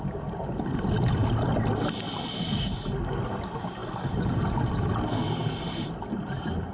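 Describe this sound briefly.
A diver breathing through a scuba regulator underwater: a hiss on each inhale.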